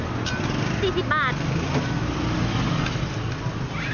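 A motor vehicle engine running close by on the street, a steady low hum throughout.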